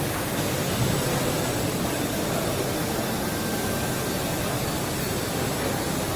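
Steady mechanical hum and rushing air noise of industrial machinery running in a workshop, with a brief low bump at the very start.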